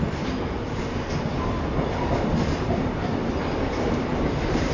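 Seoul Subway Line 1 train running, heard from inside the passenger car: a steady rumble of wheels on rail with a few faint clicks.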